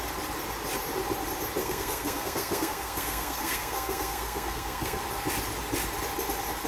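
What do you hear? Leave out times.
Indian Railways passenger train running at speed, heard from the open doorway of a coach: a steady rumble of wheels on rail with a high tone running through it, and scattered sharp clicks from the wheels.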